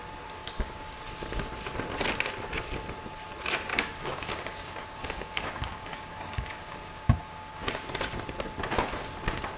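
Classroom movement sounds: scattered light knocks, shuffling and footsteps around wooden desks and benches, with one sharper thump about seven seconds in, over a faint steady hum.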